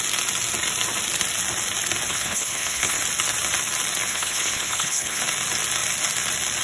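Scallops searing in hot oil in a frying pan on high heat: a faint, steady sizzle.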